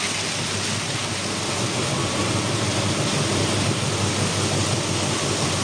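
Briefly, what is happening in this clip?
Plastic film recycling washing line running: a steady, loud rush of water churning with shredded plastic film, over the machinery's running noise.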